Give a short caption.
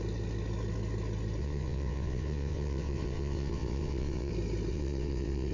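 Ford 6.7 L Power Stroke V8 turbodiesel cold-starting after sitting overnight without the block heater plugged in.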